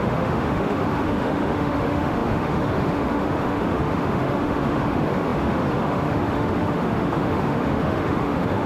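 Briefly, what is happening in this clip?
Steady, loud rush of wind and motor-and-propeller noise picked up by a camera riding on a foam radio-controlled plane in flight, with a faint steady hum running under it.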